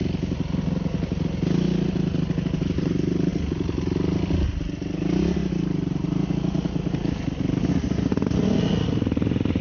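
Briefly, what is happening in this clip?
Enduro motorcycle engine running under way on a rough dirt trail.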